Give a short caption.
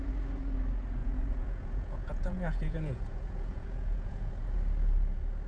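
Low, steady rumble inside the cabin of a JAC M4 minivan driving slowly over a rough dirt road, from the engine and the tyres on the uneven ground.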